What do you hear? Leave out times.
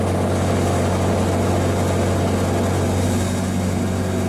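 Denford Micromill 2000 CNC milling machine running.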